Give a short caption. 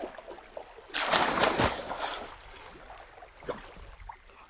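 A person wading through shallow, knee-deep river water with splashing steps.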